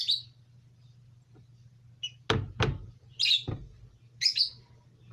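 A small bird chirping in short high calls, about five times, with three sharp knocks a little past halfway and a faint low hum underneath.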